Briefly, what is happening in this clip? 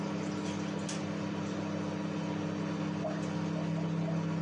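Ayran poured from a plastic bottle into a glass jar of pork chunks: a faint liquid pour with a few small ticks, over a steady low hum.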